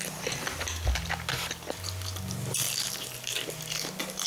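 Close-miked eating sounds: crunching bites and chewing of crispy battered fried pork (guobaorou), a rapid run of short crackles with denser bursts about three seconds in.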